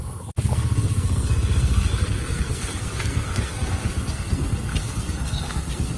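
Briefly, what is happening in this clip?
Outdoor background noise: a steady low rumble with a few faint, short, high bird chirps.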